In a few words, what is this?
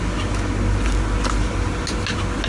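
plastic chopper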